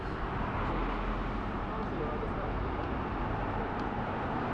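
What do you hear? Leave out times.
Several cars accelerating past on a city street, one after another. Their engine notes rise and fall in pitch as they rev.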